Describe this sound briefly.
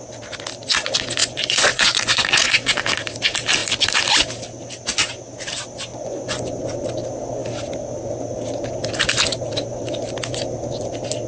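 Plastic piping bags of glossy slime crinkling and tearing as they are opened by hand, with the slime squishing and clicking as it is squeezed out and stretched.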